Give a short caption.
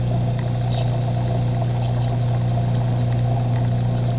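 Steady low electrical hum.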